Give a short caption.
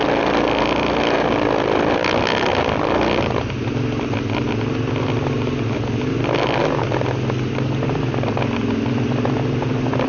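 ATV engine running over a rough trail, its pitch rising and falling again and again as the throttle opens and closes. Frequent short bursts of noise come over it, from the quad bumping and pushing through brush.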